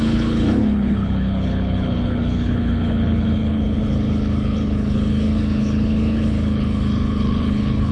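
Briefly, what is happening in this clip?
ATV engine running steadily under way, heard from on the machine.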